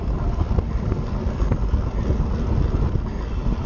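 Steady low wind rumble buffeting the microphone of a handlebar-mounted GoPro on a track bike ridden at racing speed, mixed with the bike's tyres rolling on the wooden velodrome boards.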